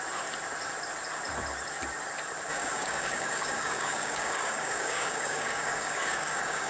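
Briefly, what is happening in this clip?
Steady high-pitched drone of tropical forest insects.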